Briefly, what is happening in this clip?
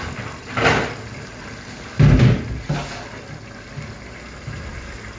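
Kitchen clatter of a cupboard door and dishes being handled: several separate knocks and rattles.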